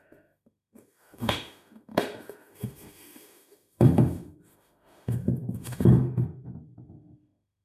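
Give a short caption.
Handling noises around a front-loading washing machine: a series of irregular knocks and thunks as plastic bottles and containers are put down and moved.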